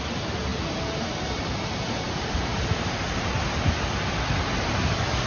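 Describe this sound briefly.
Mountain stream rushing over rock pools and a small waterfall.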